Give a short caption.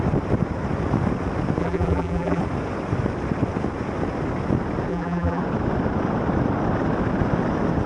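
Steady wind rush on the microphone mixed with the road and engine noise of a vehicle driving at speed.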